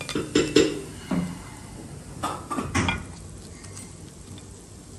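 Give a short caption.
Chicken-and-potato pieces deep-frying in hot oil in a metal kadai: a steady sizzle, with a wooden spatula stirring and scraping the pan.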